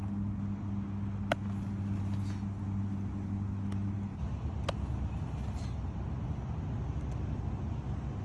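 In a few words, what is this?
engine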